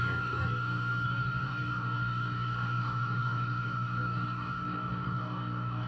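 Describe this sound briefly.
A sustained electric drone of several held, steady tones, with a strong low hum underneath.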